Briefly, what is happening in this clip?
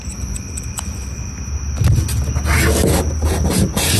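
A metal part of a VW TDI vacuum pump being hand-sanded flat on sandpaper to remove scratches.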